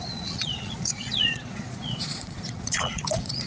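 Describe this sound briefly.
Birds chirping and calling over a faint outdoor background.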